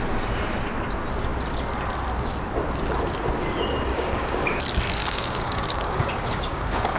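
Water pouring from a watering can onto a small shrub and the soil around it, a steady trickle and splash.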